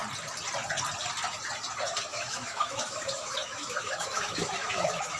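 Water trickling and dripping inside a rock cave, a steady wash scattered with small drip ticks. There is a sharper knock near the end.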